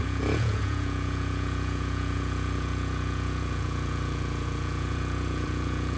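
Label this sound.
dirt bike engine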